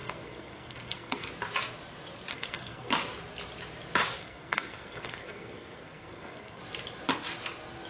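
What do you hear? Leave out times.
Raw chicken pieces being mixed by hand in a thick yogurt-and-spice marinade on a plate: faint wet handling with scattered, irregular clicks and taps.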